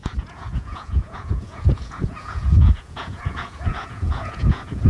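Irregular soft thumps of trotting footsteps on grass, with a German Shepherd heeling close alongside, breathing hard and giving small whines.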